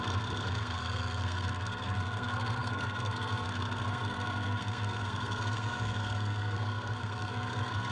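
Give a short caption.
Demolition-derby truck's engine idling steadily, heard from inside the cab.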